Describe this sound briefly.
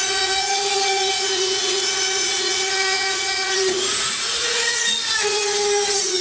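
Corded Dremel-type rotary tool running at high speed and cutting into the plastic hub of a dryer blower wheel stuck on the motor shaft. It gives a steady whine with a gritty grinding edge.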